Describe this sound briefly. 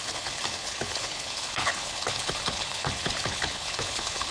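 A kitchen knife chopping fresh parsley and rosemary on a cutting board, making irregular sharp taps of the blade on the board, some much louder than others. Under it runs the steady sizzle of potatoes frying in olive oil in a skillet.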